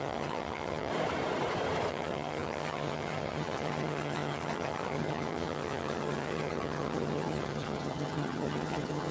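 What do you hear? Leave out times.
An off-road buggy's engine running as it drives over a rough dirt track, heard from on board, with steady rattling and clattering from the frame and wheels over the bumps.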